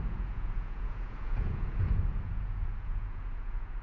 Bruxelles, Belgium - Vilvoorde viaduct
Below the Vilvoorde viaduct. Sound of the traffic. I'm dreaming to go inside and one day it will be true !